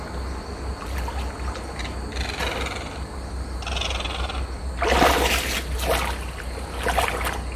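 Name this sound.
wading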